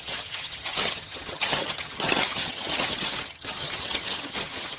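Plastic packaging crinkling and rustling as it is handled and opened, with a brief pause about three and a half seconds in.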